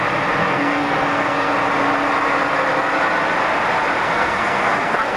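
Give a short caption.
Diesel engine of a bonneted Scania tipper truck running steadily as the truck manoeuvres slowly, with voices in the background.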